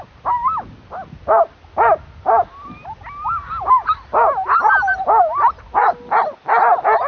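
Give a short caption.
Sled dogs barking and yipping in quick, repeated calls.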